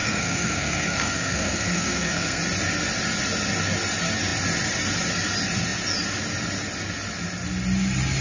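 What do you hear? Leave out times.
O gauge model trains running on the layout: a steady hiss with a low hum underneath, shifting at a couple of points as the view changes.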